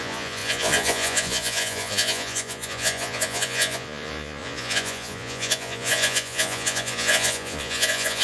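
Self-serve soda fountain dispensing into a paper cup: a steady hum from the dispenser valve under the pouring stream and the crackling fizz of the carbonated drink, cutting off near the end.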